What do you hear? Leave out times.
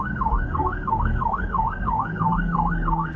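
Emergency vehicle siren on a fast yelp.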